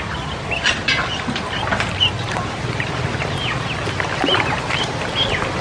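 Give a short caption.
Ducklings peeping: many short, high cheeps, each sliding down in pitch, scattered irregularly.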